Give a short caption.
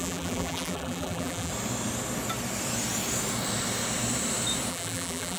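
Hot air rework station blowing a steady hiss onto a circuit board to reflow the solder under a replacement chip.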